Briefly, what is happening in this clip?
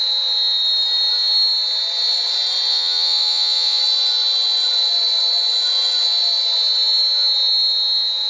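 Electric lathe motor running on a variable frequency drive at its default carrier frequency. A loud, steady high-pitched whine comes from the drive's switching, and fainter tones rise and fall as the speed knob is turned. This is the harmonic noise the motor makes at that setting, a disappointment to the owner.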